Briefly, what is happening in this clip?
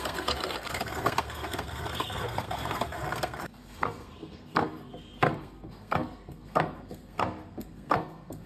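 An ice-cream churn set in ice and salt is worked by hand.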